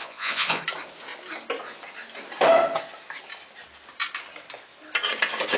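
Metal serving utensils scraping and clinking against an aluminium cooking pot and a plate as meat is dished out, in irregular knocks and scrapes, with one loud ringing clank about two and a half seconds in.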